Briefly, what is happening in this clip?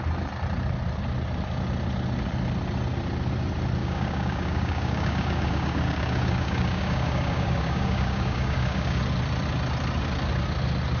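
Hyundai County minibus engine running steadily at low revs as the bus moves slowly.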